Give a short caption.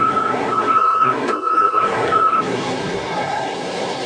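Scissor lift's motion alarm sounding one steady high tone over the low hum of its drive motor while the platform moves.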